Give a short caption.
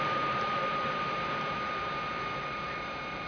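ÖBB Taurus electric locomotive and its passenger coaches running past on the platform track.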